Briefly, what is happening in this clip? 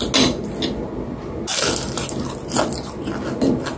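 Close-miked eating sounds: chewing and mouth sounds, with a few sharp taps and scrapes of a metal spoon and fork against the plates and bowl.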